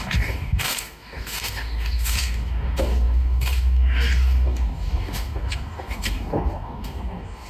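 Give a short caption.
Steel spade scraping into loose sandy loam and tipping it back into a planting hole: a run of short scrapes and soft knocks, irregularly spaced.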